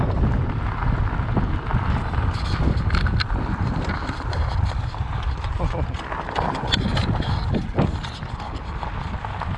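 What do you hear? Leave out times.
Wind buffeting the microphone of a bike-mounted camera while riding a rough dirt trail: a steady low rumble with scattered clicks and knocks from the bike jolting over the ground.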